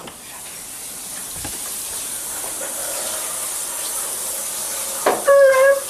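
Shower water spraying as a steady hiss that slowly grows louder. About four and a half seconds in, a loud, high-pitched, steady cry or scream breaks in twice in quick succession.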